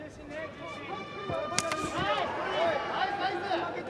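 Voices shouting around a kickboxing ring, with a single sharp smack a little under two seconds in, a strike landing.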